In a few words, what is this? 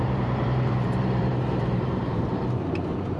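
truck engine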